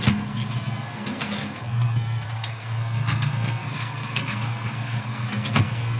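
MTB TT-scale model of a class 842 railcar running slowly: its small electric motor hums steadily, with light clicks from the wheels over rail joints and points.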